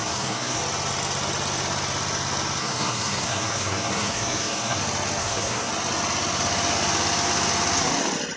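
Kawasaki FH680V V-twin mower engine running steadily and smoothly, freshly valve-adjusted, with no valve clicking. It cuts off about eight seconds in and the sound dies away.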